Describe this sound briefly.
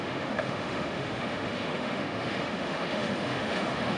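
Inland cargo barges passing, water rushing and splashing along the hull from the bow wave over a faint steady engine hum, growing slowly louder.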